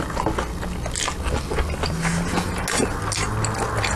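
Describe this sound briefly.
Close-up chewing and crunching of crispy fried chicken karaage, with many sharp crunches and wet mouth clicks.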